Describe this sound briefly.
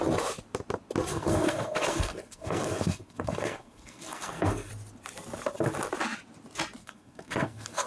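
Cardboard box being opened and handled: flaps and lid scraping and sliding, with frequent taps and knocks.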